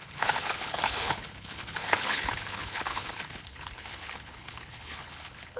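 Dry, dead banana leaves crackling and rustling as a cut bunch of bananas is handled among them. A short call that falls in pitch comes near the end.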